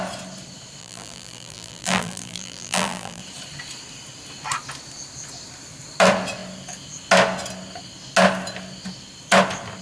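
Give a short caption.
Meat cleaver chopping cooked meat on the bone on a thick wooden chopping block.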